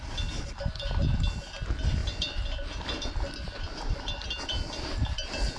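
Bells on grazing livestock clinking and ringing irregularly, many small strikes overlapping, over a low gusty rumble on the microphone.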